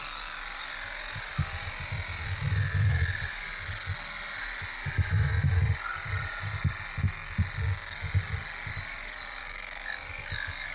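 60W MOPA fiber laser engraving 1/4-inch steel: a faint steady buzz and hiss as the pulsed beam marks the metal. Soft low thumps come and go through the middle.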